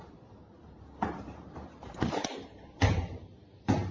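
A series of loud, sharp thumps, about one a second, over faint background noise.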